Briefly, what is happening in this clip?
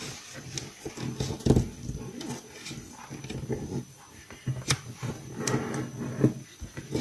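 A sheet of origami paper being folded and creased by hand on a wooden tabletop: irregular soft rustling and crinkling of the paper, with scattered sharp little clicks as fingers press down the folds.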